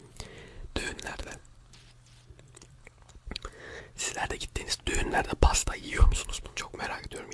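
Close-miked eating sounds of a forkful of soft biscuit cake. After a quieter stretch, wet chewing and mouth sounds start about halfway through, with two low thumps a little later.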